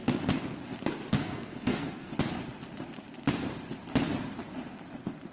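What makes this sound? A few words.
fireworks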